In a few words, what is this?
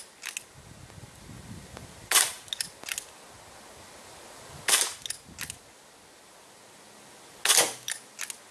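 pellet gun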